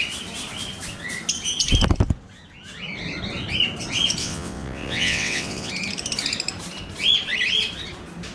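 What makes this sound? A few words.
cockatiel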